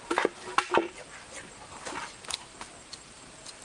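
A quick cluster of sharp knocks and clatter, then scattered faint clicks.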